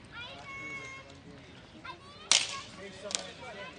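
A sharp crack of a ball hockey stick striking at a faceoff, about two-thirds of the way in, followed by a smaller click a second later. A player's voice is heard shortly before.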